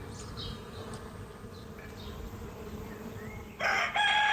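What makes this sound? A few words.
rooster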